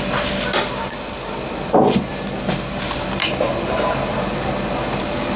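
Ceramic crockery being handled and set down: about five sharp clinks and knocks, the loudest about one and a half seconds in.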